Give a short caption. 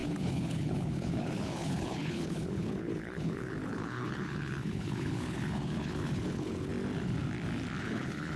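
A pack of MX2 motocross bikes racing together: many engines revving hard at once, the pitch wavering up and down continuously as the riders open and close the throttle through the turns.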